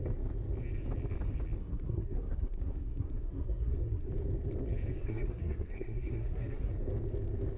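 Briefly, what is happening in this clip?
Mountain bike ridden at speed.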